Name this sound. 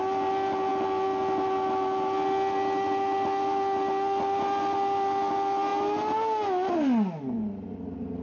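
motorcycle engine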